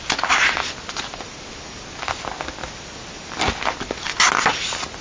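Pages of a glossy photobook being turned by hand: several short paper flips and rustles, with quieter gaps between them.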